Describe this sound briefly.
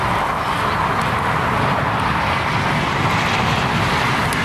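Steady, unbroken roar of fast traffic on the A7 autobahn: the tyre and engine noise of many passing cars blended into one continuous sound.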